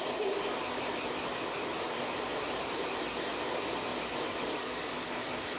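Handheld hair dryer running steadily, blowing air.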